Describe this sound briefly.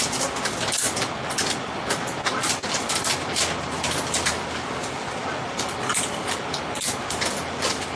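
Crinkling and clicking of plastic candy packets as they are handled and tucked into a gift basket, with irregular small crackles and taps.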